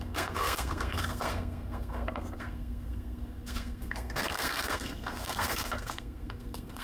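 Clear plastic bag crinkling as it is handled and reached into, in two bouts: one starting about half a second in and a louder one about four and a half seconds in.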